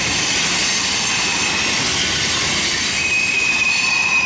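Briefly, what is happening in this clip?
Freight cars rolling past on a curve, their steel wheels squealing against the rail over a steady rumble of wheels and track.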